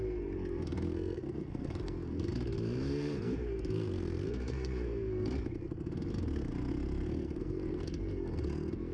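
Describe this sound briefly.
Dirt bike engine revving up and down over and over as the bike is ridden on a rough trail.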